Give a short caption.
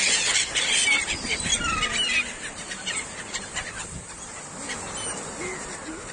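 A flock of gulls, mostly black-headed gulls, calling loudly and in many short overlapping cries close by, with wings flapping right beside the microphone.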